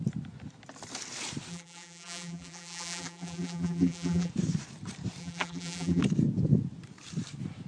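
Rustling and soft knocks from a foam RC model plane being handled and turned over, with its hatch opened to show the receiver.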